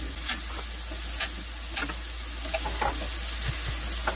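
A metal fork clinking against a stainless steel pan while stirring frying ground chicken: a few sharp taps about a second apart, the loudest near the end, over a low sizzle.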